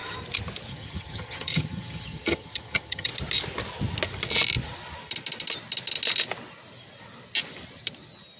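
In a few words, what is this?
dog tags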